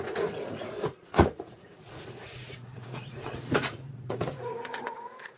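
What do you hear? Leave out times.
Unpacking and handling a new wood-turning lathe and its parts on a table: rustling of packaging and paper with a few sharp knocks.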